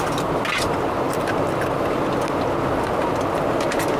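Steady road noise inside a moving car's cabin, with a few short, faint crisp clicks over it.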